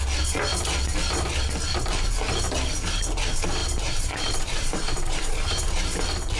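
Spatula stirring dry toor dal around a nonstick kadai: the dry split lentils rattle and slide, and the spatula scrapes the pan with many small irregular clicks. The dal is being dry-roasted with no oil, so there is little sizzle.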